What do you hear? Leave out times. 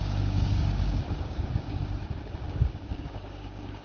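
Kubota MU4501 tractor's four-cylinder diesel engine running steadily under load as it pulls a tillage implement through a flooded rice paddy. The engine sound changes abruptly a few times.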